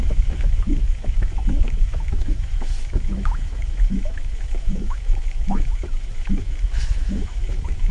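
Small waves lapping and slapping against the hull of an inflatable boat in short, irregular splashes, over a steady low rumble.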